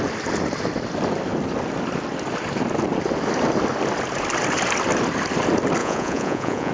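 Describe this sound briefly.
Strong wind buffeting the microphone over the steady rush and slap of choppy water along the hull of a Chrysler 22 sailboat under way in a blow.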